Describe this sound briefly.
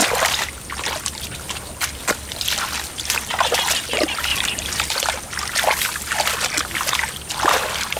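Hands splashing and sloshing in shallow muddy water while groping for fish: a steady run of irregular splashes and slaps, some short and sharp.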